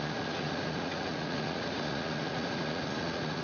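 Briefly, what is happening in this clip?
Steady ship's engine-room machinery noise: a loud, unbroken drone with a constant low hum and a thin high whine, and a faint tick or two of tools.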